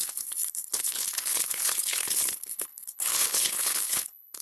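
Thin clear plastic bag crinkling and rustling in the hands as a power adapter inside it is turned and unwrapped, with a short break near the end.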